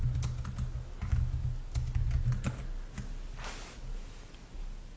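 Typing on a computer keyboard: a quick run of keystrokes entering a short line of text, thinning out after about three seconds.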